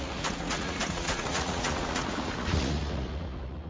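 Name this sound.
gunfire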